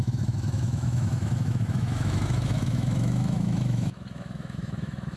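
Small step-through motorcycle engine running at low speed as the bike passes close by over rough, rocky ground, its exhaust pulsing rapidly. About three and a half seconds in, the sound drops suddenly to a quieter engine.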